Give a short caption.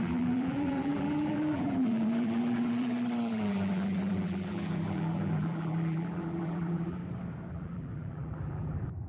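Street-legal drag cars running at full throttle down the strip. The engines climb in pitch through the gears and drop back at each shift.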